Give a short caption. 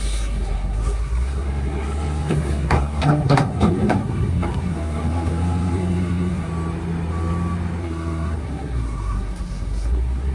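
Komatsu WA250-5 wheel loader's diesel engine running under load, its pitch rising and falling as it digs into and works a sand pile.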